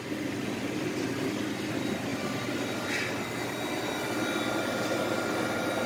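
Manitowoc commercial ice machine running: a steady mechanical drone and rush of air with a few faint steady tones over it.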